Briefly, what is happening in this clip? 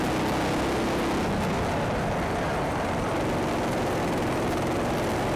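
Go-kart engine running hard in a race, its pitch rising and dropping back as the driver lifts and gets back on the throttle through the corners, under loud wind rush on a helmet-mounted microphone.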